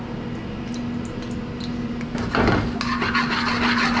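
Raw peanuts frying in hot peanut oil in a wok, sizzling over a steady hum. About two and a half seconds in, a metal slotted spoon scrapes and stirs them in the wok, and the sizzle grows louder after that.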